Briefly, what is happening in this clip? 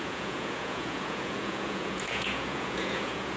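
Eggs being tapped and cracked against the rim of a plastic mixer-grinder jar: scattered sharp taps.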